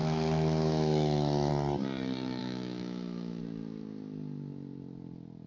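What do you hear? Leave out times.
Yamaha Mio Sporty scooter, bored up to 130cc on standard valves with an RX-King carburettor, ridden past at full throttle.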